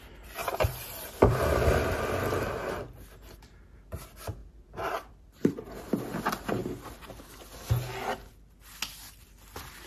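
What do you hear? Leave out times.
Packaging being handled during a bike unboxing: irregular rubbing and scraping of cardboard and wrapping.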